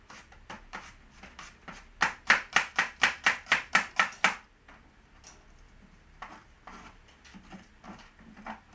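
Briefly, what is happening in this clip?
Kitchen knife chopping onion on a plastic cutting board.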